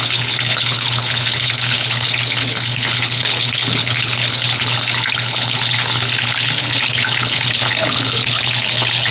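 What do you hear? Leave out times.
Pieces of tulingan (tuna) deep-frying in hot oil in a wok: a dense, steady sizzle and crackle of tiny pops throughout, over a steady low hum.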